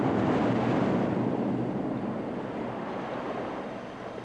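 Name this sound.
water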